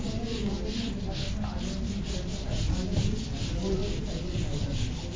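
Whiteboard duster wiping marker writing off a whiteboard: a steady run of short, quick scrubbing strokes, about three a second.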